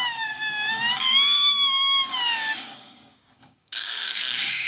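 A child's long, high-pitched excited scream, held for nearly three seconds with a slight rise and fall in pitch, then after a short pause a second loud yell.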